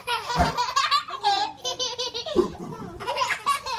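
Babies laughing, with high-pitched giggles and belly laughs in short repeated bursts.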